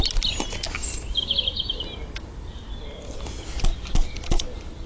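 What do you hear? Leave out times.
A few sharp clicks and taps as a Canon 1D X camera body is handled and turned over, with birds chirping faintly in the background.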